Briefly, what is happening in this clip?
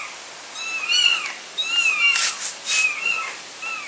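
Newborn kittens mewing over and over.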